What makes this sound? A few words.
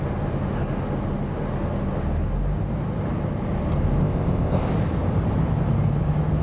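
car engine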